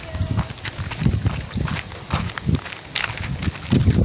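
Irregular soft thumps and rubbing noise from a handheld phone being jostled while walking, with faint voices in the background.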